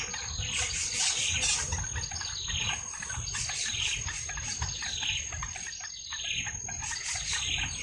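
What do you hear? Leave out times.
Bittern chicks begging at the nest.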